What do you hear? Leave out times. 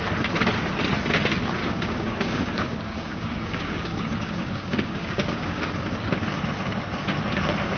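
Ford 6.7L Power Stroke V8 diesel truck running: a steady mechanical noise with scattered sharp clicks and rattles.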